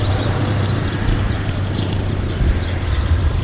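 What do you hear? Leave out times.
Small ATV engine running as it is ridden along a gravel driveway, the pitch rising and falling with the throttle.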